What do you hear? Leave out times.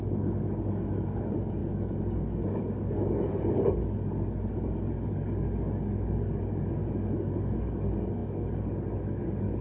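X31 electric multiple unit running at speed, a steady rumble of wheels on rail with a constant low hum.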